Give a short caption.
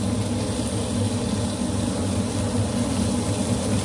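Steady rushing noise over a constant low hum, with no change through the whole stretch.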